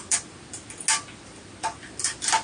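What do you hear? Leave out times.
Irregular small sharp clicks and taps, some in quick little clusters, from a small tool prying at the plastic carbon brush holder of a Hoover Turbopower vacuum cleaner motor while working a carbon brush out. The brush won't come free, and he thinks it might be jammed.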